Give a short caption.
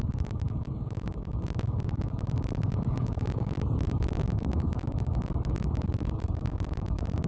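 Wind buffeting the microphone on a moving motorcycle, a loud steady low rush with vehicle noise under it and frequent brief gusts.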